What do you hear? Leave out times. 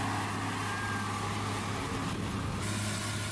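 John Deere 4440 tractor's six-cylinder diesel engine running steadily as it pulls a hay rake, a constant low drone.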